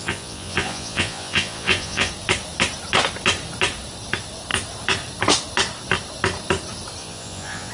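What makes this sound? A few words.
coconut knocking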